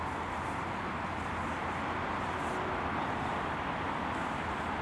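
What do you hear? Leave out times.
Four-engine Airbus A340 jet airliner on landing approach, its engine noise growing steadily louder as it draws closer.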